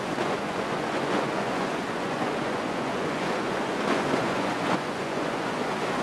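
Steady, even rush of a single-engine light airplane's cabin noise in flight, the propeller engine and airflow blended into a muffled hiss.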